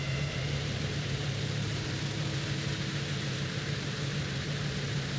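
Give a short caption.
Harsh noise wall recording: a dense, unbroken wall of distorted noise with hiss across the whole range over a heavy low drone.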